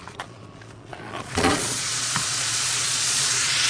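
A block of raw ground turkey meeting a hot skillet: after a few faint handling clicks, sizzling starts suddenly about one and a half seconds in and holds steady, slowly getting louder.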